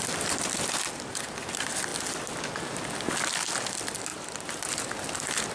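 Dry leaf litter on the forest floor rustling and crackling in irregular bursts of small clicks, densest in the first second.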